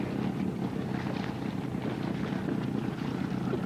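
Boat engine running steadily, a low even hum.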